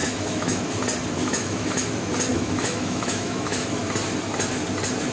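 Automatic syringe dispensing machine at work, with short ticks about twice a second over a steady machine hum.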